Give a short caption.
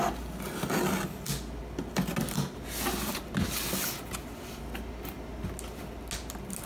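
A cardboard shipping box being cut open and unpacked: a knife slitting the packing tape, the flaps pulled open, and packing paper crinkling and tearing. It comes as an irregular run of scrapes, rustles and sharp knocks.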